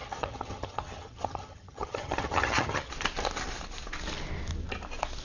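US paper banknotes being counted by hand: a steady run of quick crinkles and flicks as bills are thumbed through one after another.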